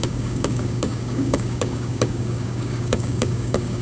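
Stylus pen tip tapping and clicking on a tablet while writing by hand: a run of light, irregular ticks, over a faint steady electrical hum.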